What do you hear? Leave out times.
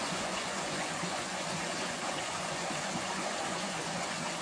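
Small forest stream running and splashing over a low step of stones: a steady rush of water.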